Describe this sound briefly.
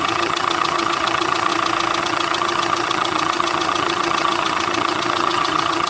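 The 2015 LDV V80 van's 2.5-litre turbo-diesel engine idling steadily.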